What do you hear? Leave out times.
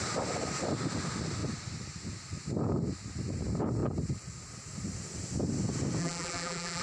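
Sea surf breaking and washing up a sandy beach in a steady rush.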